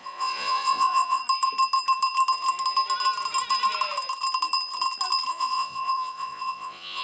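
A metal livestock bell on a goat clanking rapidly and ringing without a break as the animal moves, stopping shortly before the end. Goats and kids bleat over it.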